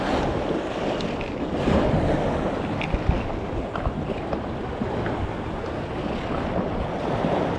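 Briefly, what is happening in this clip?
Surf washing against jetty rocks, with wind buffeting the microphone: a steady, noisy rush.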